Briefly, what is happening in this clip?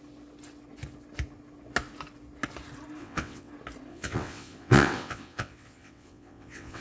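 Kitchen utensils and dishes being handled: irregular light knocks and taps.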